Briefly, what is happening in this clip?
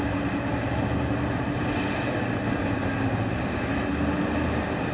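Liebherr R 996 mining excavator's diesel power running steadily under load as it works a bucket of rock over a haul truck: a continuous heavy drone with a held hum.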